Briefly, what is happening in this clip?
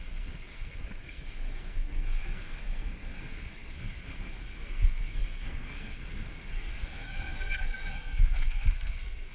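Wind buffeting the microphone of a mountain biker's action camera during a fast descent on dirt singletrack, in uneven gusts, with the bike's tyres and frame rattling over the trail.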